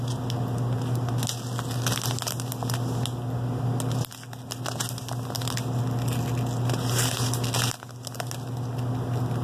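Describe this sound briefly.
Small clear plastic bags of diamond-painting drills crinkling and rustling as they are picked up and held up one after another, in irregular crackly bursts over a steady low hum.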